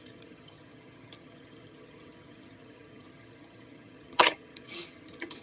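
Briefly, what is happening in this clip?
Steel pliers and a silverware fork clicking and ticking against each other as the fork tines are bent flat.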